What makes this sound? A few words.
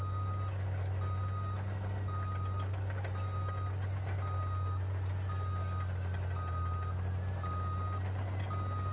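bulldozer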